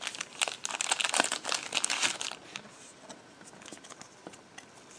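O-Pee-Chee Platinum hockey card pack's foil wrapper crinkling and tearing open for about two seconds, followed by a few light clicks of cards being handled.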